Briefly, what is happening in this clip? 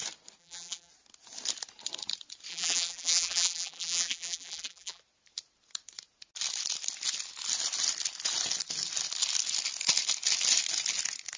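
Crinkling and tearing of a thin, crinkly material being handled.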